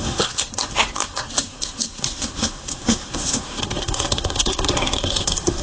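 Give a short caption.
Pen writing on a journal page.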